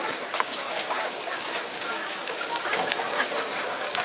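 Egg fried rice sizzling in a hot wok over a gas burner: a steady hiss, with a few light taps and scrapes of the ladle and spatula on the wok.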